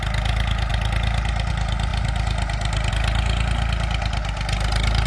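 A 1980 Ford 3600 tractor's three-cylinder diesel engine running steadily under load while it pulls a harrow. Its exhaust note comes through an aftermarket pipe-style silencer, which has spoiled the engine's original sound.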